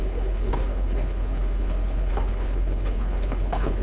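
Tennis ball struck back and forth in a rally: three sharp racquet hits about a second and a half apart, the last one loudest, over a steady low hum.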